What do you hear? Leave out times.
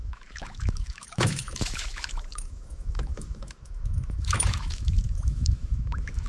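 A canoe being paddled.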